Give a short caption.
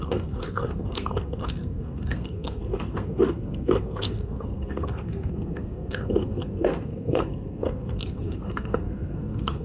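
Close-miked eating: a person chewing and smacking with her mouth while eating rice and chicken gravy by hand, heard as many soft, irregular clicks and smacks over a faint hiss.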